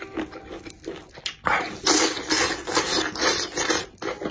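Close-miked wet chewing and sucking of saucy spicy-and-sour chicken feet, with small mouth clicks. A louder, hissing slurp or chew starts partway in and lasts about two seconds.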